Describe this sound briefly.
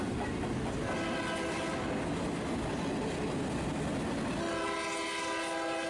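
CSX diesel locomotive air horn sounding two long blasts, a short one and a final long blast, the standard grade-crossing signal.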